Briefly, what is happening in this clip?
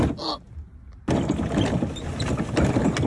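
Hollow plastic ride-on toy car (Little Tikes Cozy Coupe) being pushed over bumpy ground, its plastic body and wheels rattling and clattering with occasional knocks.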